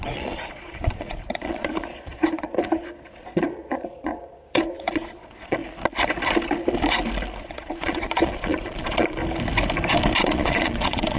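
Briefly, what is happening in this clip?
Mountain bike ridden along a rough forest trail: knobby tyres running over dirt and roots, with the bike clicking and rattling over the bumps.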